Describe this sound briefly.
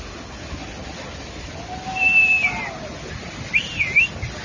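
Steady rush of water pouring down a dam's open spillway gates.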